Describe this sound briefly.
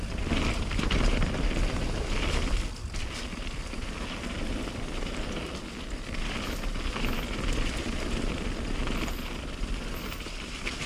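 Motorboat running under way, with heavy wind noise on the microphone.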